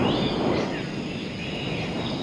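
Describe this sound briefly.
Nature ambience.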